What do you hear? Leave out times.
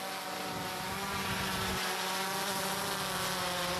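Drone's propellers whining as it comes in to land, growing steadily louder as it descends closer.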